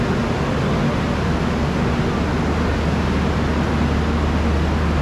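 Steady railway-platform din beside a standing train: an even rushing noise with a low steady hum that strengthens about one and a half seconds in.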